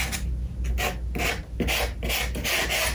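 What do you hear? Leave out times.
A soft pastel stick scratching and rubbing across pastel paper in many short, uneven strokes as green grass and stems are laid in.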